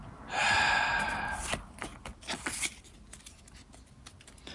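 A person's long exhaled sigh about half a second in, followed by a few light clicks as a stack of trading cards is handled and shifted between the fingers.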